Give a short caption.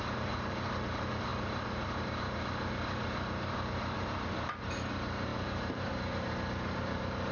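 An engine running steadily at an even speed.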